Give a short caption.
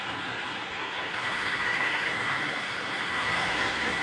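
Utility bucket truck's engine running steadily, a dense even hum.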